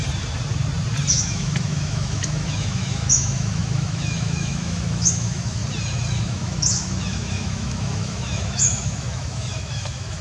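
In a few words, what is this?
bird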